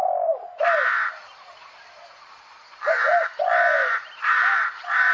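Crow cawing: a harsh caw about a second in, then four caws in quick succession from about three seconds in, with lower, arching call notes at the start and between the first caws.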